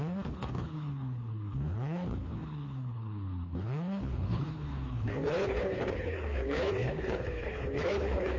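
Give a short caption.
Porsche Panamera 971 engine through an Armytrix turbo-back valvetronic exhaust.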